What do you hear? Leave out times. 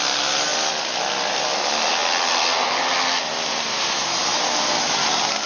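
Several racing ATV engines revving hard and backing off as the pack laps the track, their pitches rising and falling and overlapping.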